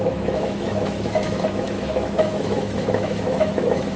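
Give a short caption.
Electric tabletop wet grinder running, its stone rollers turning in the steel drum and grinding wet balloon vine leaves into paste. There is a steady motor hum under irregular small clicks and wet churning.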